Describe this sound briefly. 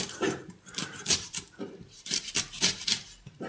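Kitchen knife shaving and cutting the top off a young, peeled drinking coconut on a wooden cutting board: a string of short scraping cuts and knocks at uneven intervals.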